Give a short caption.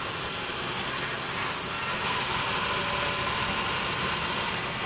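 Band sawmill machinery running steadily without cutting.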